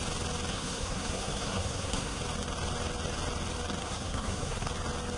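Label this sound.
hum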